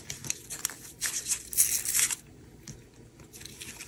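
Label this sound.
coin wrapper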